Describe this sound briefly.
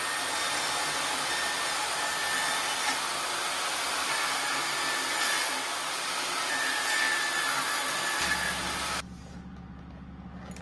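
Jobsite table saw running and ripping a quarter-inch sheet of dense wear plastic: a loud, steady blade-and-motor noise.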